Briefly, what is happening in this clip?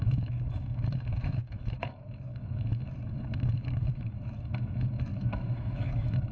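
Ride noise from a mountain bike on a rough dirt trail, picked up by a handlebar-mounted camera: a steady low rumble of wind and rolling, with frequent small knocks and rattles from bumps.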